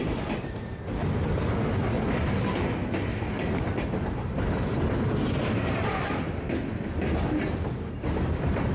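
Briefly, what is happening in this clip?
Freight train of covered hopper cars rolling past close by. Its steel wheels clack over the rail joints under a steady heavy rumble and rattle.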